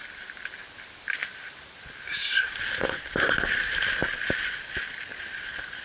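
Rustling and crackling of dry leaf litter and twigs under a mushroom picker moving on the forest floor, with camera handling noise. A cluster of sharp snaps about two and a half seconds in is the loudest part.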